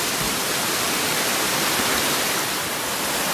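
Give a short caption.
Rushing water of a cascading mountain stream, a steady even hiss, with a few faint knocks.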